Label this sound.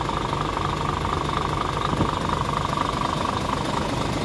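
truck engine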